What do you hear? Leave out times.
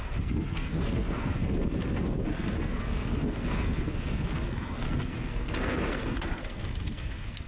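Wind buffeting an action camera's microphone over the rumble of knobby mountain-bike tyres on a dirt trail descent, with the bike rattling over bumps.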